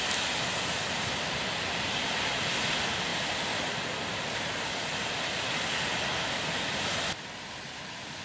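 Rough surf breaking on a rocky shore: a steady rush of crashing waves and spray. It cuts off abruptly near the end to a quieter, lower wind noise.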